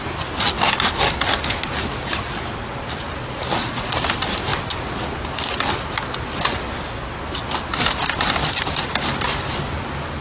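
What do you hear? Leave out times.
Saw-toothed spine of a Camillus Carnivore Inject machete sawing back and forth through a wet dead branch, in three runs of quick strokes with short pauses between.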